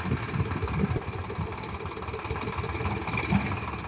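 Farm tractor's diesel engine running at idle, a steady low rumble with an uneven pulse, while it holds the hydraulic tipping trailer's bed raised.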